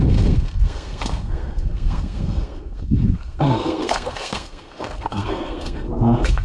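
Running shoes squelching and splashing step by step through deep, waterlogged mud and muddy puddles.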